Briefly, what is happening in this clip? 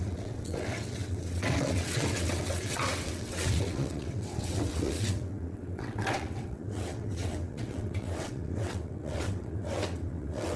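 Cleaning and handling noises: a plastic bag rustling and crinkling, with scattered knocks and clatters of things being moved.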